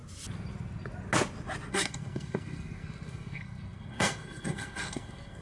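Two loud, sharp knocks about three seconds apart, with a few lighter taps around them, over a low steady hum.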